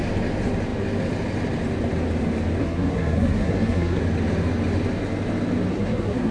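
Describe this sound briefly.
A steady low mechanical hum made of several held tones, running on without a break.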